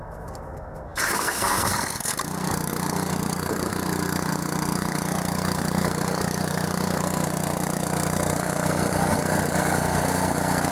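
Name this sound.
small engine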